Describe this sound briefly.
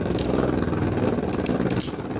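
Two Beyblade Burst spinning tops whirring steadily as their tips grind across a plastic stadium floor, with a few sharp clacks as they strike each other.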